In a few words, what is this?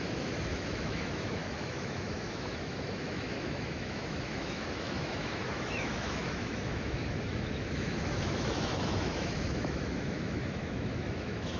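surf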